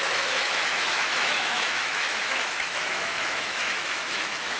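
Audience applauding, the clapping easing off a little toward the end.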